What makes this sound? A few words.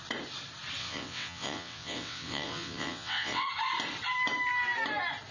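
concrete trowel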